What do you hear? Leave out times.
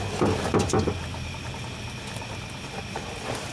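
A few short scrapes and knocks of a hand working muffler cement onto a rusty exhaust pipe flange.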